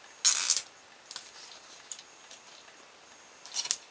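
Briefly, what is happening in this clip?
Plastic cable ties being threaded and pulled tight by hand: short zipping ratchet bursts.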